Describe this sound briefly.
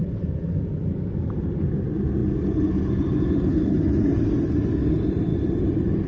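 Kerosene-fired forced-air jet heater running with its burner lit.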